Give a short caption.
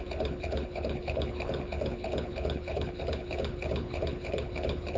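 Homemade tuna-can Stirling engine running on the heat of a glass-ceramic hob, its crank and rods ticking in a quick, even rhythm with each turn of the flywheel.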